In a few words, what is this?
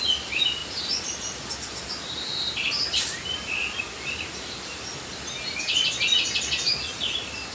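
bird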